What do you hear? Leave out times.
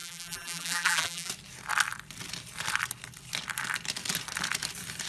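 Hands crushing and rummaging through dry carved soap chips and flakes: a continuous crackling, crunching rustle with several louder crunches.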